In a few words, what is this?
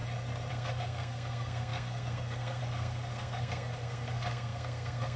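slab saw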